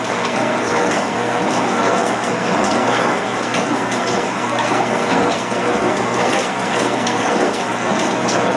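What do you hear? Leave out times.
Steady rain falling, with the low hum of a treadmill's motor and belt and the light thud of walking steps underneath.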